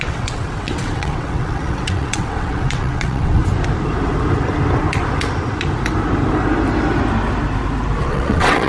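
Steady low background rumble, with scattered faint sharp ticks and clicks. A brief louder rustle or scrape comes about eight and a half seconds in.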